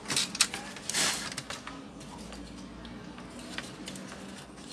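Light clicks and a short scraping rustle from hands handling a laptop motherboard and its small wires and connectors during reassembly, the loudest a brief scrape just after a second in, then a few faint ticks.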